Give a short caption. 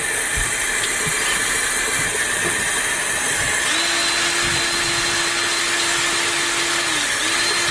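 Tap water running into a utility sink as a sandblasted cast brake master cylinder is rinsed under it to flush out the blasting sand.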